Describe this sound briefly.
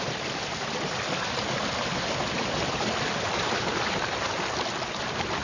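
Small stream rushing and splashing over a little cascade of rocks, heard close up as a steady rushing.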